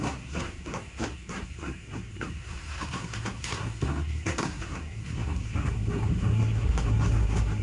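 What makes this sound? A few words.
pen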